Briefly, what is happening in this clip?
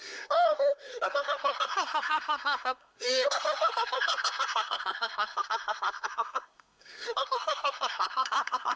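A man laughing hard and long.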